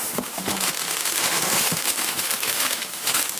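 Steady crinkling and rustling of packaging as new wheel bearings are unwrapped by hand.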